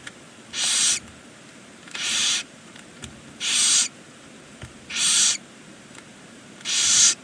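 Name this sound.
barn owl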